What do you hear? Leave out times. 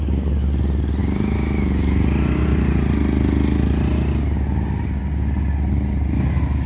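Motorcycle engine running, over a steady low rumble.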